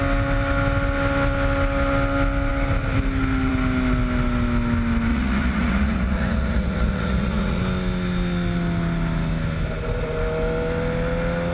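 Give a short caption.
Sport motorcycle engine accelerating.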